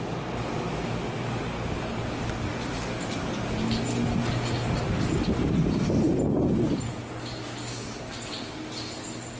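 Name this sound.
background noise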